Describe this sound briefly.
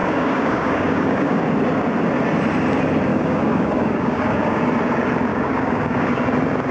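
Boeing Stearman biplane's radial engine running steadily at taxiing power, a low even hum.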